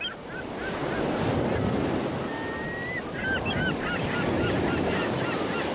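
Steady wash of surf fading in at the start, with many short, repeated honking bird calls over it and one longer, level call about halfway through.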